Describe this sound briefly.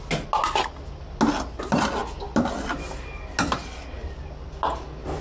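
A spoon knocking and scraping against a plastic food container while scooping pudding. The sound is a series of sharp clicks and taps at uneven intervals.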